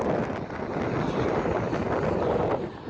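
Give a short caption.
Wind buffeting the microphone over the steady noise of city traffic, rising and falling in gusts.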